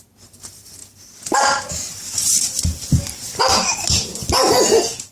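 A dog barking three times: two short barks about one and three and a half seconds in, then a longer, wavering one near the end.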